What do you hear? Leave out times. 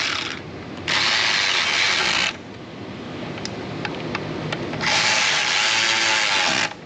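Ratchet running the throttle-body bracket fasteners back in, in four bursts of rapid ratcheting with short pauses between; the last burst is the longest.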